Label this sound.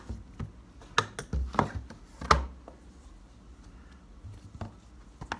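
makeup palette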